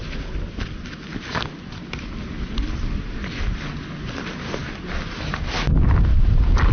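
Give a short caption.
Footsteps crunching on summit gravel and rock, an uneven run of steps.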